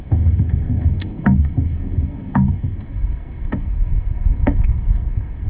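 Water lapping and slapping against the hull of a bass boat, a steady low rumble with about six sharp, irregular knocks spread through it, with some wind on the microphone.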